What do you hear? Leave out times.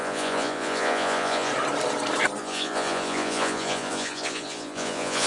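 Water sloshing and trickling against a dock and ladder, over a steady low hum.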